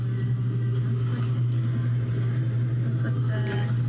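A loud, steady low hum that holds one pitch throughout, with faint talk underneath.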